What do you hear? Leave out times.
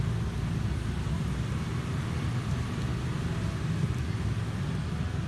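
Steady low rumble of background noise, traffic-like.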